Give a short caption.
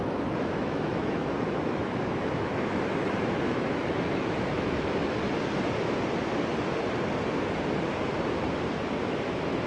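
Rough, stormy surf breaking on a sandy beach: a steady, even wash of waves.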